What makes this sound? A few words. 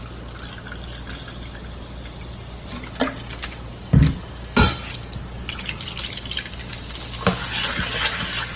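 soda pouring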